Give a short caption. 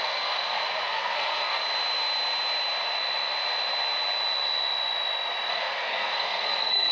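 Twin turbofan engines of a Boeing 767 airliner at taxi power as it rolls along the taxiway.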